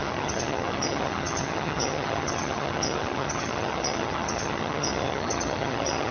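Forest ambience: a steady hiss with a regular high-pitched chirp repeating about twice a second, alternating between two pitches.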